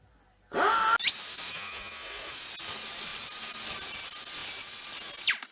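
Angle grinder spinning up about half a second in, then cutting through a bolt for about four seconds: a loud, high steady whine over a grinding hiss, cut off when the trigger is released and the wheel winds down.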